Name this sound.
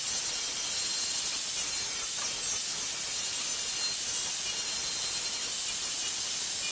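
angle grinder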